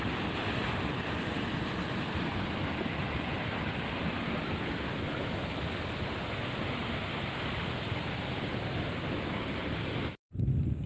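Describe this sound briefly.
Steady, even rush of flowing water from a stream.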